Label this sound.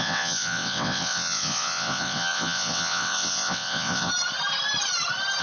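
handsaw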